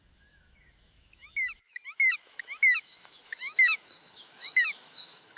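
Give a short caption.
A small bird calling.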